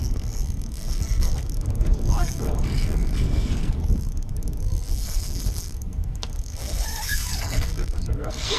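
Fishing reel's drag running as a heavy hooked fish strips line, over a steady low rumble.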